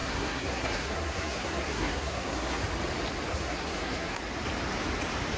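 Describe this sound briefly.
Waterfall and rushing river water.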